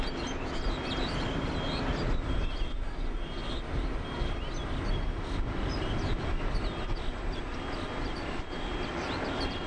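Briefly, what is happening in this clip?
Boeing 747 freighter's jet engines giving a loud, steady rumble as the jet rolls down the runway after landing, with high chirps over the top.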